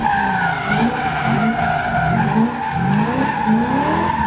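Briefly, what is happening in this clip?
BMW drift car engines revving hard up and down over and over as they drift and do burnouts, with the tyres screeching in long held squeals.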